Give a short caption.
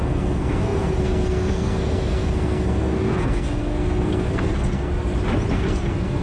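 13-ton tracked excavator's diesel engine running steadily under hydraulic load, with a steady whine that wavers as it slews and works the arm.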